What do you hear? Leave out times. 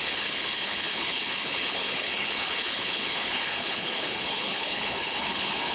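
Airbus A320's twin jet engines at takeoff thrust during the takeoff roll: a steady roar with a high whine.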